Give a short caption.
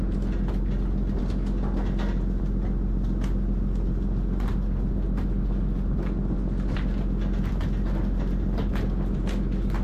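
Fishing vessel's engine running with a steady low drone, with scattered short slaps and knocks as skipjack tuna are hauled from the water and land on the wet steel deck.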